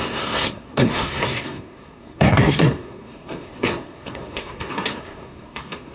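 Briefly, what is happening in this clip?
Thin sheet-metal strip being handled and bent over a wooden workbench: a few sharp metallic knocks and clanks.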